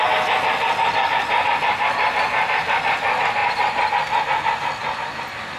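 Model D&RGW L-131 2-8-8-2 articulated steam locomotive's sound system chuffing at a quick even beat, about five chuffs a second over a steady hum, growing fainter toward the end.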